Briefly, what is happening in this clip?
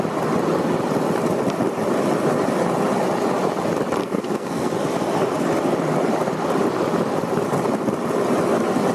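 Lionel Polar Express toy train running on its track, heard from up close as it carries the camera.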